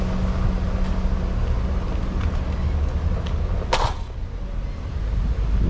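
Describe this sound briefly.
Road traffic.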